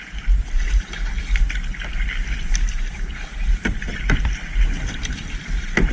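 Kayak paddling: the paddle blades dip and splash in the water, with a few sharp knocks about four and six seconds in, over a low rumble.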